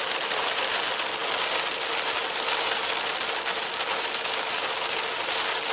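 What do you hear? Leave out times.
Heavy rain hitting a moving car's windshield and body, mixed with tyre hiss on the wet road, heard from inside the cabin; a faint steady hum runs underneath.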